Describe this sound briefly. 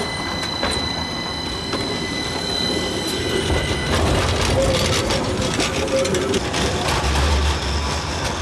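AnsaldoBreda Sirio low-floor tram moving off and passing close by. A steady high electrical whine comes first.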